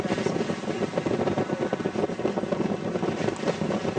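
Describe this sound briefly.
A car driving on a road: steady, fluttering road and wind noise, with no distinct engine tone.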